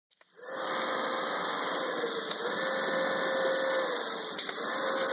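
TIG welding arc buzzing steadily on the go-kart's tube frame, starting about half a second in after a moment of silence, its hum dipping slightly a few times.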